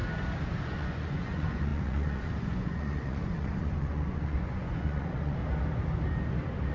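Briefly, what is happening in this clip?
Steady low rumble of sawmill and log-yard heavy machinery.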